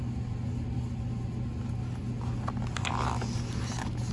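A picture book's paper page being turned, a short soft rustle about two-thirds of the way through, over a steady low hum.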